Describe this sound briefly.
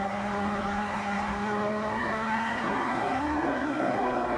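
Honda S2000's four-cylinder engine, heard from the cabin, running high in the revs in third gear with its pitch climbing slowly.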